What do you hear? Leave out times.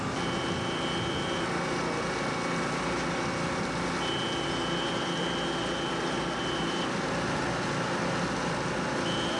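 Steady drone of a lake boat's engine under a constant rushing noise of wind and water.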